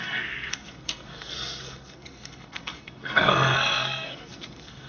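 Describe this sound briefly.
Eating and drinking noises of a person drinking from a bowl held to the mouth.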